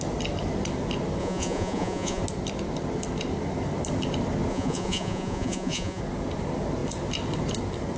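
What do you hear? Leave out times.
Small, irregular clicks from the number wheels of a brass Master Lock three-wheel combination padlock as they are thumbed round one number at a time. The shackle is held under tension while each wheel is run through, feeling for the number that catches in order to crack the code.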